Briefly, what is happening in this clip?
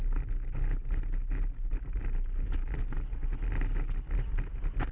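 Inside a Subaru's cabin during a rallycross run on rough snow: the engine is running under a heavy low rumble, with frequent sharp knocks and rattles as the car jolts over bumps.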